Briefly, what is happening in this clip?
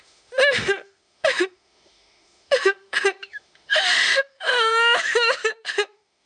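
A person laughing in short breathy bursts and gasps.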